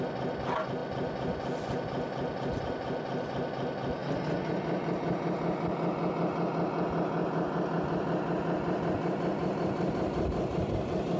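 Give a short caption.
Radio-controlled Scania R620 truck's sound module playing a diesel engine.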